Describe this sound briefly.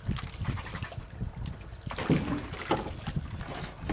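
Water splashing and lapping against a small boat's hull in irregular bursts, over a low steady rumble.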